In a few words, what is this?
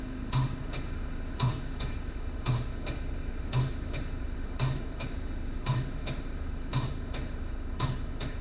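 crossing bell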